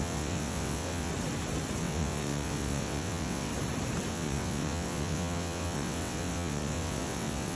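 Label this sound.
water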